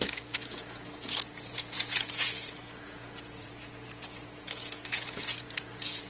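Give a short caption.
Damp rice paper being torn by hand along a wetted line around a printed image: soft crinkly tearing in two spells of small crackles.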